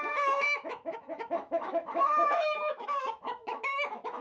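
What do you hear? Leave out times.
A flock of hens clucking loudly and without pause, many calls overlapping one another in a constant chorus.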